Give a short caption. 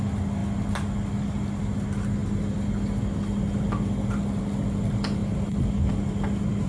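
A steady low mechanical hum with a rumble beneath it, and a few faint clicks here and there.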